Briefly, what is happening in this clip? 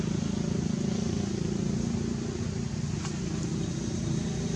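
Steady low drone of an engine running without a break, with a constant high hiss above it.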